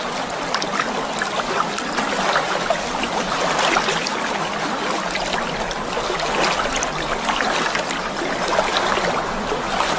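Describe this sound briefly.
Recorded water ambience: continuous lapping and trickling water with many small splashes, thin, with almost no low rumble.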